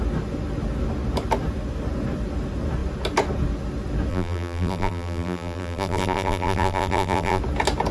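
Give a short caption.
Sonoff 4CH Rev2 smart switch clicking repeatedly and irregularly, its channel relays and push buttons, from a unit that is hanging.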